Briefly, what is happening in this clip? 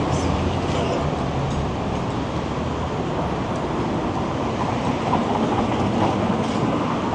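City street traffic: a steady wash of vehicle noise.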